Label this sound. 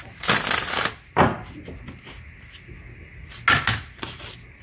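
playing cards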